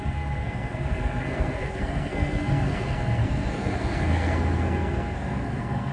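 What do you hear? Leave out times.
Powered Access A Top truck cap on a Ford F-150 lowering shut.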